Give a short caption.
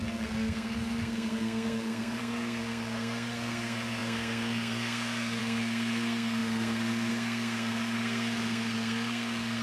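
Twin brushless motors (DYS D3530) of a homemade RC tilt-rotor turning 10-inch propellers in flight: a steady buzzing hum that holds one pitch while the craft hovers low and settles toward the ground.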